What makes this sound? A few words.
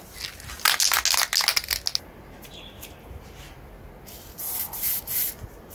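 spray paint can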